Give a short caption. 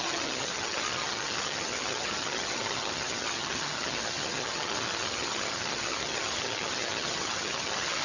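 Waterfall: a steady, even rush of falling water.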